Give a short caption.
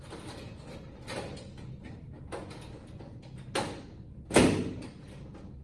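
Sheet-metal ballast cover of a fluorescent troffer being handled and pressed into place: scattered clicks and scrapes, with a few sharp metal knocks.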